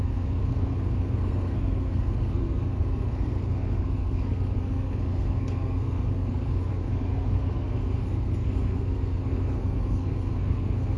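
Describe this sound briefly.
Inside the cabin of a Mercedes-Benz OH1830LE bus: its Mercedes OM926 six-cylinder diesel engine running at a steady speed with a deep, even rumble.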